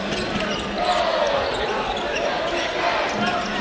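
Steady arena crowd murmur in a large gym, with a basketball bouncing on the hardwood court during live play.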